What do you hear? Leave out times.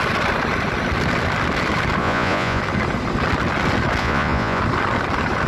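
800cc automatic ATV engine running steadily while riding on a road.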